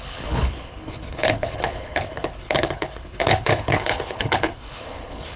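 Handling noise: irregular short rustles and sharp light clicks as gloved hands work at a plastic mixing cup of resin, the loudest clicks in a cluster a little past the middle.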